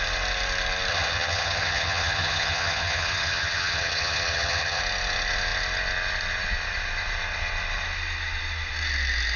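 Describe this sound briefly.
A stand-up scooter's motor running while riding, its pitch rising and falling several times as the scooter speeds up and slows. Heavy wind rumble on the microphone throughout.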